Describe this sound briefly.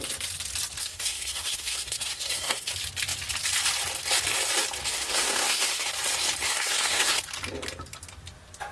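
A metal candlestick is set down on a wooden table with a single knock.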